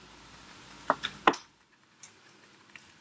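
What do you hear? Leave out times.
Tip of a pointed drawing tool tapping on a paper postcard as it sets down tiny dots of paint: soft, irregular ticks.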